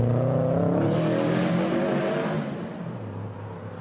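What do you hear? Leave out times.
First-generation Subaru Impreza's flat-four engine revving hard as the car spins its wheels and slides on wet cobbles.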